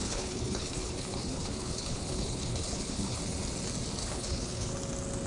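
Egg-soaked sandwich bread frying in butter on a stovetop griddle over a gas flame: a quiet, steady sizzle.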